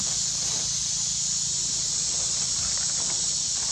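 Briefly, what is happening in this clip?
Steady high-pitched insect drone.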